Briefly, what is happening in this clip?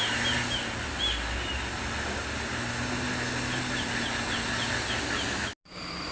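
Diesel engines of Hino dump trucks and a hydraulic excavator running at an earthworks site.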